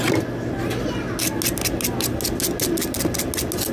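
A sharp knock, then from about a second and a half in a quick run of light clicks or scrapes, about six a second, from hand tools being handled at a soldering bench.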